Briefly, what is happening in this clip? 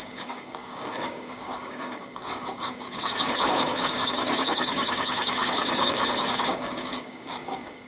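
Marker tip scratching across card as leaves are coloured in: many short strokes.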